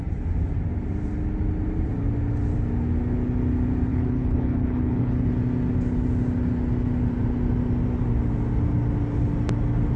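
Car driving at highway speed: steady road and engine noise with a low drone, cutting off suddenly near the end.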